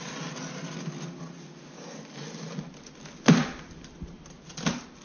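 Scissors cutting through packing tape on a cardboard box, with scraping and rustling of tape and cardboard and a few sharp snaps, the loudest about three and a half seconds in and two more near the end.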